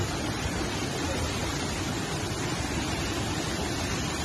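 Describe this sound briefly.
A torrent of muddy floodwater rushing in a flooded channel: a loud, steady rush of water.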